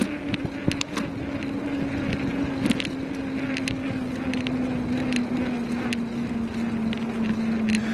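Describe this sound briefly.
A bicycle rolling along a street.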